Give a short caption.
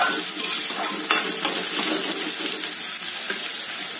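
Sliced onions sizzling in hot mustard oil in a kadhai, with a metal spatula scraping and knocking against the pan as they are stirred.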